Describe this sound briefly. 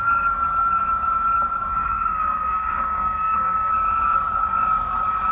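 Steady high whistling whine with faint overtones, sinking very slightly in pitch, over a low wind rumble on a kite-borne camera rig.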